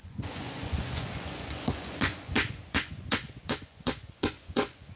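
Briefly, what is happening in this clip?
Claw hammer driving small nails into a plywood cover on a small wooden boat, in runs of sharp blows with short pauses between.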